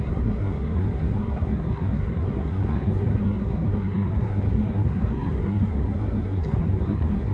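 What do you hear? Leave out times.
Steady low rumble with a faint hum, the loudest sound, over light sizzling of potato fries in hot oil as they are lifted out with a spatula.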